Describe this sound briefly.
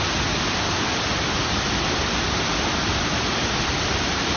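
Steady rush of water from the Una River's rapids and waterfalls, a dense even hiss with no pitch.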